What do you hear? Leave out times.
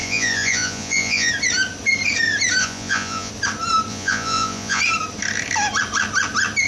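Caged green canary singing in three bouts of repeated high chirped notes: a short phrase.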